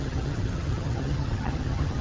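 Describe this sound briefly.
Steady low rumble of city road traffic.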